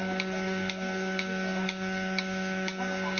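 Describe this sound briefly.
Portable cow milking machine running.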